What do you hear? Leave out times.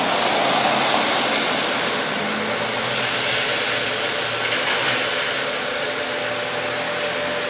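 Toy bubble machine's fan motor running steadily: an even whirring hiss with a faint steady hum.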